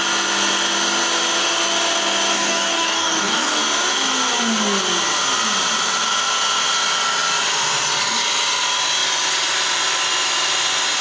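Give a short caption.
Hercus PC200 CNC lathe running under Mach3 control, turning a shoulder on 12 mm aluminium bar: a steady machine whine made of many tones.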